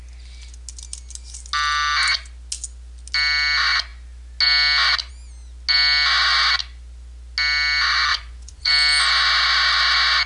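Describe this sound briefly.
Packet radio data bursts: about fourteen short, raspy tone bursts of 1200-baud AFSK as the Direwolf soundcard modem and radio exchange AX.25 frames to set up a connection with the LinBPQ32 node. They come in clusters of short and longer bursts.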